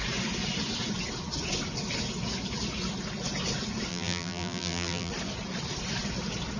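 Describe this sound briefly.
Kitchen faucet spray running steadily, pouring over a small dog's wet, soapy coat and splashing into the sink as its fur is rinsed.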